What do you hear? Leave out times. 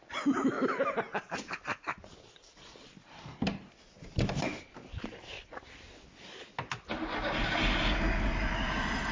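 Lada 2105's four-cylinder engine being turned over by the starter in quick rhythmic pulses, firing unevenly in short bursts.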